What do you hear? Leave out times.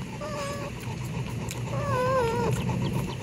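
A Great Pyrenees dog panting steadily with its mouth open, while a fawn suckles on its lips, adding small wet sucking clicks.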